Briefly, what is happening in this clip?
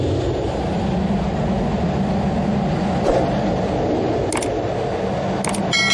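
Steady roar of jet aircraft noise during flight.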